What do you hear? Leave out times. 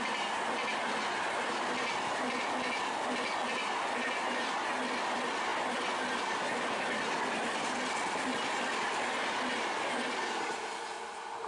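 An electric-hauled Indian Railways express passenger train approaches and passes close by at speed.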